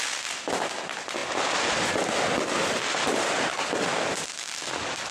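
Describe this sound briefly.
Fireworks and firecrackers going off without a pause: a dense string of sharp bangs and crackling pops that overlap one another.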